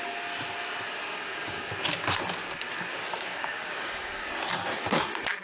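Scattered knocks and clicks over a steady hiss, with a cluster of them near the end: movement and handling noises of someone walking through a room carrying a rifle.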